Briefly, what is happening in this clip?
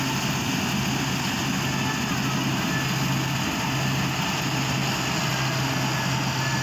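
Combine harvester cutting wheat: its engine runs at a steady low drone under a constant rushing noise from the machine.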